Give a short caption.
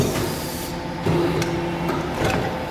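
Rotor aluminium die casting machine running.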